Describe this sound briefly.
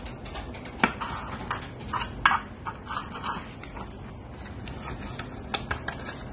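Handling noise from a silicone-strap fitness band and its tracker on a desk: scattered light clicks and taps over a steady hiss.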